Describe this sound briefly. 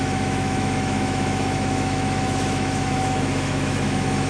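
Tractor engine idling steadily, heard from the operator's seat.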